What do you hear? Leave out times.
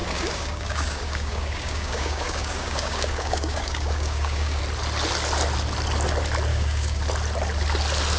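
Small waves lapping and washing against a rocky seawall, swelling and fading, over a steady low hum.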